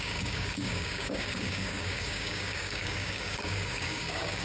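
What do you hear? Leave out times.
Crab claws and legs frying in hot oil in a metal pot.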